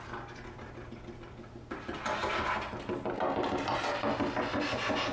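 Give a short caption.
Breath blown through the tubing of a dismantled trombone whose bells are stuffed with flowers, giving a rasping, breathy air noise rather than notes. It comes in swells.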